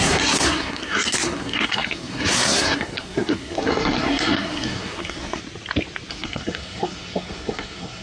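Close handling noises while a deeply swallowed microjig is worked out of a fish: irregular small clicks and taps, with a louder rustle about two and a half seconds in.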